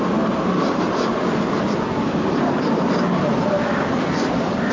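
Pen sketching on paper: faint, short scratchy strokes coming in small groups as lines of a figure are drawn.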